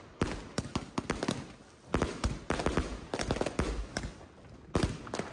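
Fireworks going off: a rapid series of sharp bangs in clusters, with brief lulls about two and four and a half seconds in.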